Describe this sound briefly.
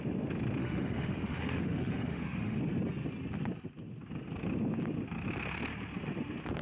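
Diesel farm tractor engine running under load while it pulls a disc harrow through ploughed soil, with wind rumbling on the microphone. The engine sound swells and fades as the tractor moves. It drops abruptly to a quieter level a little after the three-quarter mark.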